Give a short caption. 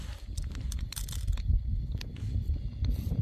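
Wind buffeting the microphone as a steady, uneven low rumble.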